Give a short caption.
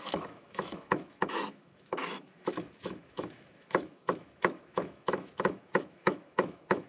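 Kitchen knife chopping an onion on a wooden cutting board.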